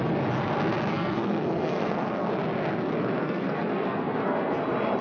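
Belgian Air Force F-16 jet fighter's single jet engine, a steady loud rush of jet noise as the aircraft flies its display.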